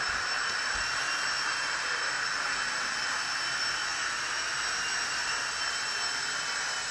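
Blade BO-105 CX micro coaxial RC helicopter in flight, its small electric motors giving a steady high whine over the rushing of the spinning rotor blades.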